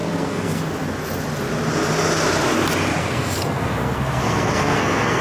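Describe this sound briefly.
A motor vehicle passing by on the street.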